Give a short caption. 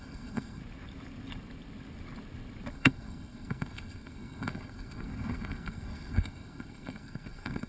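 Water rushing and splashing against the hull of a kayak being paddled through riffles, over a steady low rumble of wind on the microphone, with the splashing louder in stretches.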